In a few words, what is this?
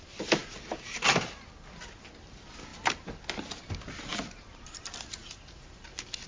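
handling objects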